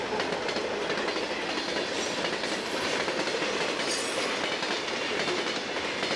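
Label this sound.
train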